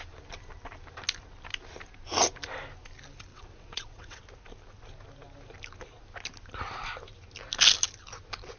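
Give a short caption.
Close-miked chewing and mouth sounds of a person eating by hand: a run of short wet clicks and bites.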